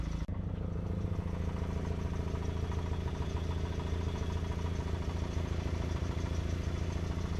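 1952 Willys 4x4 truck engine idling steadily, with a rattle from underneath: the exhaust pipe, loose from a broken exhaust support bracket, rattling.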